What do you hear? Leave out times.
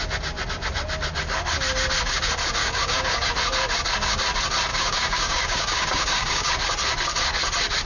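Fine-grit sandpaper on a hand block rubbed back and forth in quick strokes over the cast-iron deck of a Renault F7P engine block, taking old head-gasket crud off the surface.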